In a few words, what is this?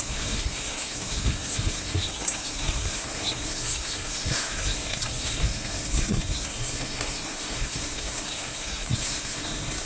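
ambience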